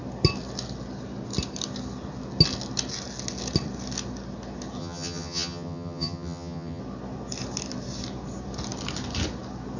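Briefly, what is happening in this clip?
Close-miked eating of noodles: chewing and wet mouth clicks.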